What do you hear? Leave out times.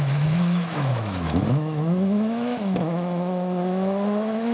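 Rally cars on a gravel special stage, engines at full throttle: revs climbing and dropping sharply through gear changes and lift-offs.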